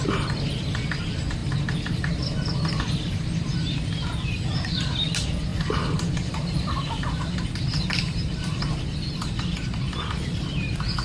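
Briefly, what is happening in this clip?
Woodpeckers tapping on tree wood.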